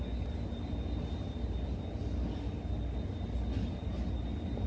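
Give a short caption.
Container freight train reversing slowly: a steady low rumble of the wagons rolling.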